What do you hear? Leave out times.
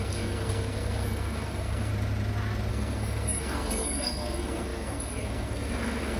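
Komatsu PC75 excavator's diesel engine running steadily under working load as it digs and loads soil into a dump truck, with a few knocks from the bucket and boom.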